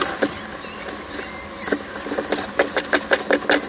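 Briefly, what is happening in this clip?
A little owl shifting about in a wooden nest box, its claws and beak scratching and tapping as it works at a small prey bird. The sound comes in irregular bursts of rustling and clicks.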